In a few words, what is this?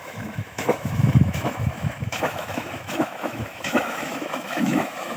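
water splashing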